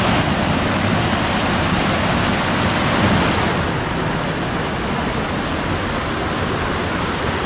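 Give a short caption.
Steady rush of water from waterfalls and a rocky mountain stream.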